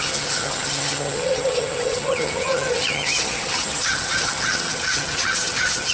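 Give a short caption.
Backyard hens calling.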